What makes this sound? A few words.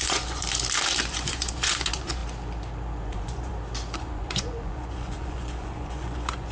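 foil wrapper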